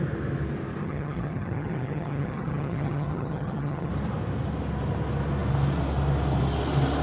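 Steady low hum of road traffic or a running vehicle engine, growing a little louder near the end.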